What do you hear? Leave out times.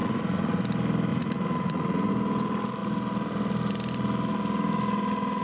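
Line-counter trolling reel being cranked against a hooked king salmon on a dipsy-diver rod, its gears whining steadily, with the boat's motor running underneath.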